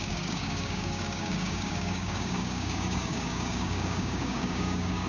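Kubota DC-68G rice combine harvester running steadily with its diesel engine at work while it cuts and threshes standing paddy: a constant low engine hum under an even mechanical rush.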